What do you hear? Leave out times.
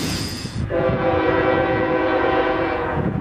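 Double-stack intermodal freight cars rolling past, their wheels giving a high, steady squeal.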